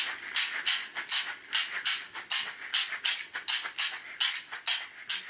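A pair of caxixi, woven basket shakers filled with seeds, shaken in a fast, steady rhythm of about five crisp, rattling strokes a second.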